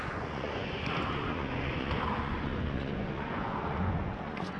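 Road traffic on the bridge: a steady rumbling noise of passing vehicles that eases a little in the last second or two.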